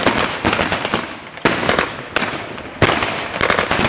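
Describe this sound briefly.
Rapid, irregular blank gunfire from rifles and small arms in a staged battle, shots overlapping one after another.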